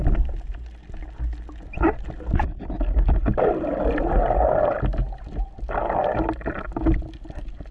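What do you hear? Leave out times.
Underwater water noise heard through a diver's camera housing while spearfishing: muffled sloshing and gurgling with scattered knocks and clicks.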